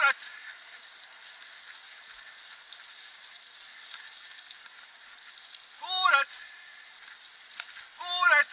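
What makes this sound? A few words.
bicycle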